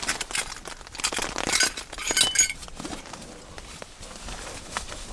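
Hard camping gear being handled: a run of clicks and clatters, with a few clinks that ring briefly about two seconds in.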